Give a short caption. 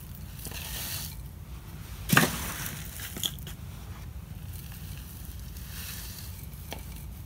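Gritty, gravel-like potting mix scooped with a plastic scoop from a foil tray and poured into a terracotta pot.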